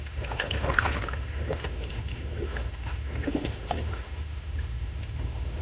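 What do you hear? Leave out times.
A hand groping in a small flooded mud hole.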